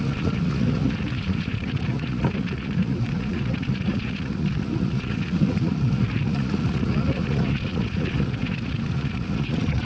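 Water rushing along the hull of a heeled sailing yacht under sail, mixed with steady wind noise on the microphone.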